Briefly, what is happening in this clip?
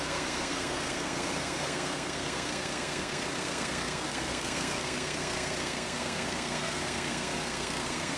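Echo PW3600 gas pressure washer running steadily under load, with the hiss of water spraying from a 15-inch surface cleaner as it scrubs concrete.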